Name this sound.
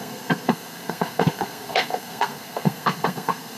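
Blu-ray case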